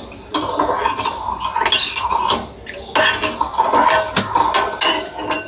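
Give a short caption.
A steel spoon clinking and scraping against a glass bowl as spiced tamarind water is stirred.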